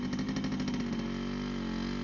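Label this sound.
motorcycle engine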